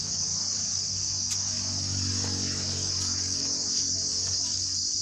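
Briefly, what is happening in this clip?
Insects chirring in one steady, continuous high drone.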